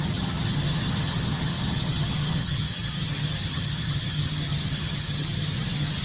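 Steady outdoor background noise: an even hiss with a low rumble underneath, dropping slightly about two and a half seconds in.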